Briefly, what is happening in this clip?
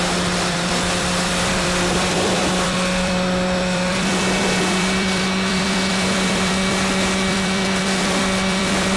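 Electric motor and propeller of a Skywalker X5 flying wing, heard from a camera on board, running with a steady drone under rushing wind. Its pitch steps slightly down and back up a few times as the throttle changes.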